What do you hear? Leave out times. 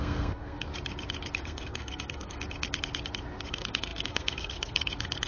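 Small dry twigs being handled, snapped and stacked on newspaper.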